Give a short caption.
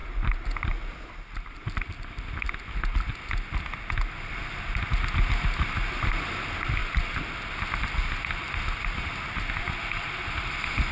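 Snowboard sliding and carving over groomed corduroy snow: a continuous scraping hiss that rises and falls with the turns. Frequent sharp clicks and bursts of low wind rumble on the helmet-mounted camera.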